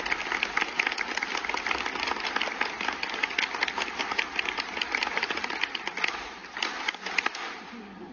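Large audience applauding: dense clapping that thins out about six seconds in, with a few last claps near seven seconds, then dies away.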